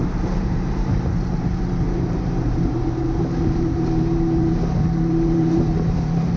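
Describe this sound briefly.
1978 Datsun 280Z's straight-six engine and exhaust on the move.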